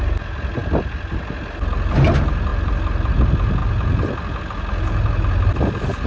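Ford 7.3 Power Stroke turbo-diesel V8 idling steadily in an older Ford pickup with vertical exhaust stacks, a deep even rumble.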